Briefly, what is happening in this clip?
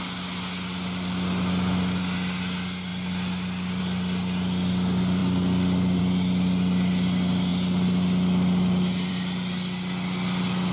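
LNER A4 steam locomotive moving off slowly, with a loud steady hiss of steam blowing from around its cylinders.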